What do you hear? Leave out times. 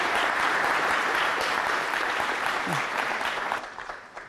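Audience applauding in a lecture hall.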